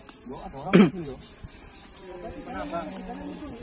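A steady high-pitched drone of insects in the vegetation, with men's voices calling over it. One loud call comes about a second in, and fainter voices follow near the end.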